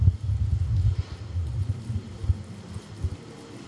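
Low rumble and soft thumps from a handheld microphone being held and shifted in the hands, loudest in the first second or so and fading off.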